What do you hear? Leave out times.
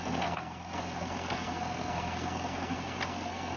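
JCB backhoe loader's diesel engine running steadily while the backhoe arm digs through wet mud, with a steady mid-pitched whine over the engine and a few scattered knocks.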